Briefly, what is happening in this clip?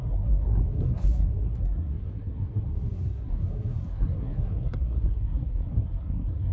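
Low, steady rumble of a car, heard from inside its cabin.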